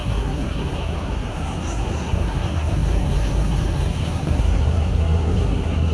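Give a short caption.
Road traffic passing close by: motorcycles and cars going past one after another, their engines swelling and fading as each passes.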